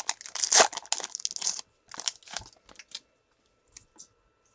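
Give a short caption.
A foil trading-card pack being torn open by hand.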